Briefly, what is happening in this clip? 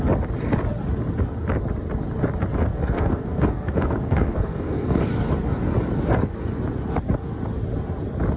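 Wind buffeting the microphone on an open moving vehicle, over a steady low rumble of engine and road noise.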